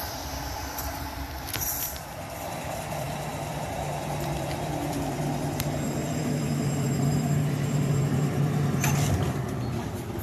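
Electric tram pulling in alongside the platform and slowing to a stop: a steady low motor hum that grows louder, with a falling whine as it brakes. A click about eight and a half seconds in, after which the hum drops away.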